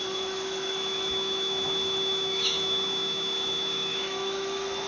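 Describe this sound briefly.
Canister vacuum cleaner switching on: its motor whine climbs quickly to a steady high pitch over a hiss of rushing air and keeps running, with a few light clicks.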